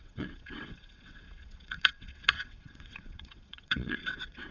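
Underwater handling noise from a speargun and a speared dentex struggling in the sand: muffled thuds near the start and again about four seconds in, with two sharp clicks around the middle.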